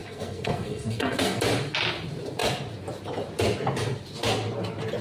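Wooden chess pieces being set down hard on a wooden board, alternating with chess clock button presses, in fast play: about eight sharp knocks in quick, irregular succession.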